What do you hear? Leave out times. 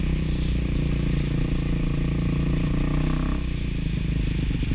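Beta 500 dual-sport motorcycle's single-cylinder four-stroke engine, fitted with a new FMF 4.1 muffler, running hard under way. Its pitch falls and climbs again with the throttle a few times.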